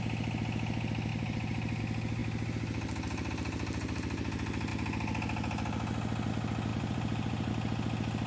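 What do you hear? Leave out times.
Small portable engine-driven generator running steadily, its note shifting a little a few times as the load changes.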